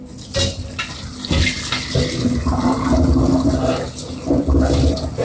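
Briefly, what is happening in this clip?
Boiled ackee and its cooking water poured from a pot into a perforated stainless-steel colander in a metal sink: water splashing through and draining away.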